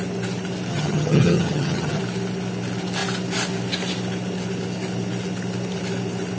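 Water at a rolling boil in a stainless steel pot, a steady bubbling over a constant low hum. A short vocal sound comes about a second in, and a few light clicks about three seconds in.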